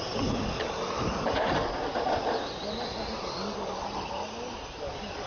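Small electric RC touring cars running on an asphalt track, their motors whining and sweeping up and down in pitch as they pass, loudest about one and a half seconds in.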